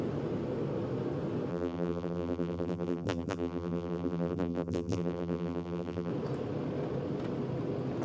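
Propane melting furnace burner running with a steady low rumble, with a few sharp ticks over it about a third and halfway through. The rumble cuts off abruptly near the end.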